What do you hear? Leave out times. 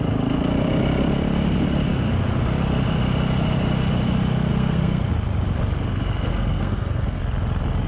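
Onboard sound of a four-stroke single-cylinder motocross bike engine being ridden on ice, the revs rising and falling as the rider works the throttle.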